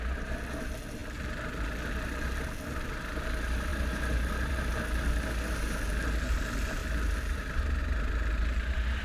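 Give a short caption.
ATV engine running while riding, with wind rumbling on the microphone.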